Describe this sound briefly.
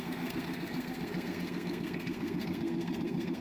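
1973 Datsun 620's 1.6-litre four-cylinder engine, running on a Weber carburettor through a straight exhaust, idling steadily.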